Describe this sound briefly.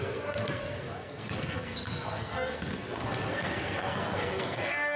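Basketballs bouncing on a gym's wooden court, the thuds echoing in the large hall, with indistinct voices.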